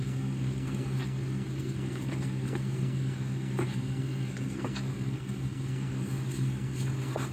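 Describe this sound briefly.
A steady, low mechanical hum, like a running motor.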